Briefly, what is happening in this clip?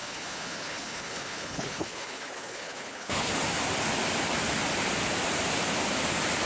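Waterfall rushing over rocks.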